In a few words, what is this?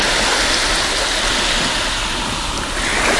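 ocean waves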